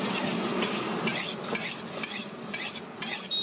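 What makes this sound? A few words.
knife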